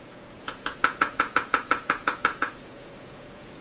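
A metal tablespoon tapped quickly against a plastic funnel: about a dozen light clinks at about six a second for two seconds, knocking a heaping spoonful of dry powder down through the funnel into a battery cell.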